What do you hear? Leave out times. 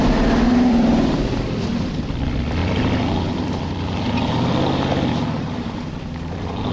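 Porsche Cayenne Turbo's twin-turbo 4.5-litre V8 revving up and down again and again as the SUV drives through mud and standing water on the trail.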